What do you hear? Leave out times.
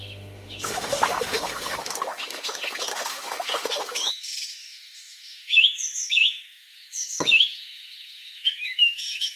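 Birds chirping and tweeting in quick high calls.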